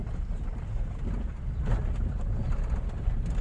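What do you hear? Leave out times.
Small Suzuki hatchback driving on a rough rural road, heard from inside the cabin: a steady low engine and road rumble, with a few sharp knocks as the car goes over bumps.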